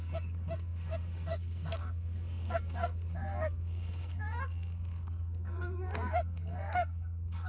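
Canada geese honking and clucking in quick succession, many short calls, some overlapping, over a steady low hum.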